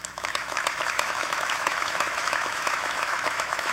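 Convention hall audience applauding, starting abruptly and holding steady as a dense patter of many hands clapping.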